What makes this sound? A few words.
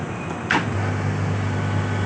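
tweezers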